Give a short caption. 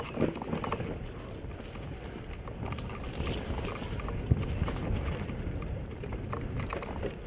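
Mountain bike riding down a rough dirt forest trail.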